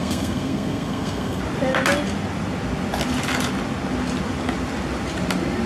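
Plastic toy molds and small toy spoons clicking and clattering against a clear plastic tray as they are picked up and set down, with one louder knock about one and a half seconds in. A steady low hum runs underneath.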